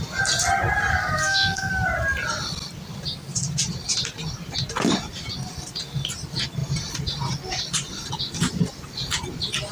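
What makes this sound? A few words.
rooster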